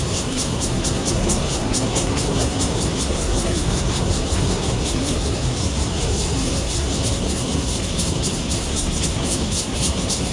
Cicadas sound, Traffic Sound
Zoom H2n MS+XY